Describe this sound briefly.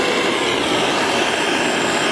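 Handheld gas soldering torch burning with a steady, loud rushing hiss while heating a jewellery piece for soldering.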